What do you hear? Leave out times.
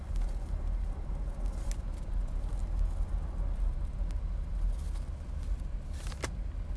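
Steady low rumble of a car heard from inside the cabin.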